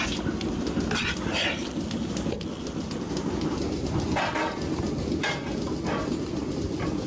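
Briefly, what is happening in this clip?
Milking-parlour equipment: a steady vacuum hiss from milking clusters and hoses being handled.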